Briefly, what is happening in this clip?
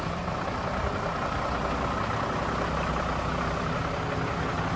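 Scania P93HL truck's 9-litre six-cylinder diesel engine idling steadily with a low, even drone.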